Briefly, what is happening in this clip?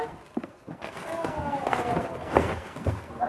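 Voices making wordless exclamations and a toddler's sounds, over the rustle of clear plastic wrap and cardboard as a children's ride-on toy car is lifted out of its box.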